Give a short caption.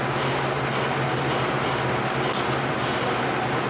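A few small sharp clicks and taps from crochet tools being handled on a wooden table.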